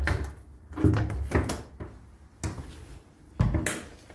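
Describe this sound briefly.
Doors in a derelict building being pushed and handled.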